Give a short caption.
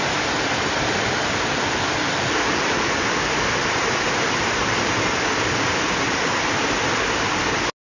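Small waterfall pouring into a rock pool: a steady rush of falling water.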